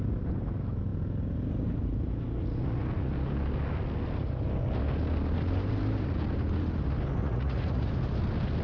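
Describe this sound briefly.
Quad bike (ATV) engine running steadily as it is ridden along, with a constant rush of noise and scattered ticks over it.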